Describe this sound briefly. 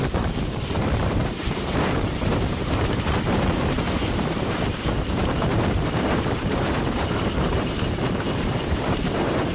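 MH-60S Knighthawk helicopter's main rotor and twin turbine engines lifting off and flying away.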